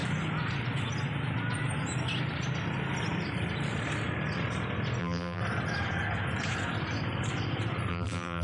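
Outdoor ambience: a steady low background rumble with a few short bird chirps.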